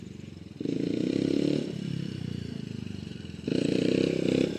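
Dirt bike engine revving in two bursts of throttle, about a second in and again near four seconds in, dropping back to a lower, steadier pitch between them. The second burst comes as the front wheel lifts into a wheelie.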